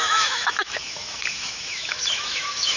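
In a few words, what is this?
woman's voice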